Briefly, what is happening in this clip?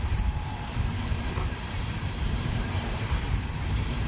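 Freight train of CSX coal cars rolling past, a steady rumble of wheels on the rails.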